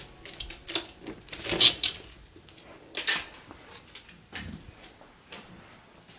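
Scattered sharp clicks and knocks with light rustling, as of things being handled indoors, loudest about one and a half and three seconds in, then thinning to a few faint knocks.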